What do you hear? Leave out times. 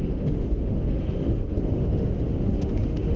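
Wind rushing over a helmet-mounted camera's microphone, with mountain bike tyres rumbling over dry, rutted dirt on a fast descent and occasional clicks and rattles from the bike.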